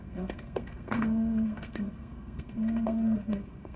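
A voice humming short, level notes on about the same pitch, a few times, with sharp clicks and taps of plastic toy pieces being handled on a plastic play table.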